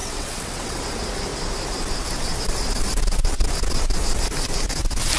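Outdoor nature ambience with a steady high chirring of insects such as crickets. It grows louder about one and a half seconds in, and a few sharp clicks come near the end.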